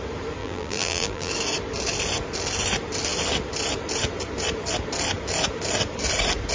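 30W fiber laser marking a steel rod held in a rotary chuck: a hiss of the beam ablating the metal starts about half a second in and comes in short runs broken by brief gaps, two or three a second, over a steady low machine hum.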